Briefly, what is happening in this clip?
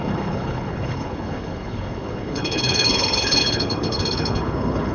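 Tatra T4SU tram running, with a steady rumble.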